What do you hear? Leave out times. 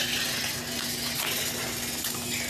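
Rustling and crinkling of tissue paper and nylon fabric as hands handle a tote bag.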